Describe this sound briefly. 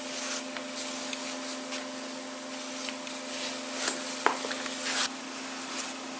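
Cotton cord rubbing and rustling as macramé knots are tied by hand.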